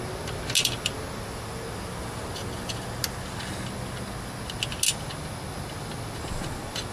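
Short metallic clinks of bolt hardware and a wrench against a van ladder rack while a tie-down is bolted on. There are two louder clusters of clicks, about a second in and about five seconds in, with a few lighter ticks between and near the end.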